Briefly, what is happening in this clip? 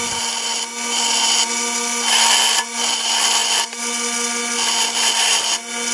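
Bench grinder running with a steady hum while a small black iron pipe cap is pressed against the wheel to round off its edges. The grinding rasp swells and fades several times as the piece is pushed on and eased off.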